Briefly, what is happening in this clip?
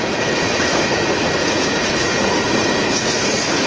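Freight cars of a Union Pacific merchandise train rolling steadily past, a continuous rumble and rattle of wheels on rail. A steady high-pitched wheel squeal runs over it.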